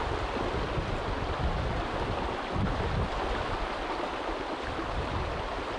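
River water rushing steadily, with a few low bumps at the start, about halfway and near the end.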